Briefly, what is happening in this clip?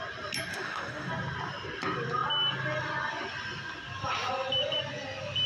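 INNO View optical-fibre fusion splicer.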